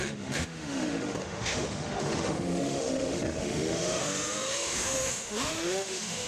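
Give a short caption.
KTM dirt bike engine revving up and down, its pitch rising and falling several times as it is ridden around.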